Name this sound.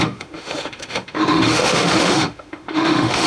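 sewing machine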